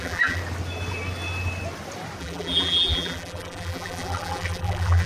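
Floodwater sloshing and trickling as people wade along a flooded street, with faint distant voices and a few short high tones over a low steady hum.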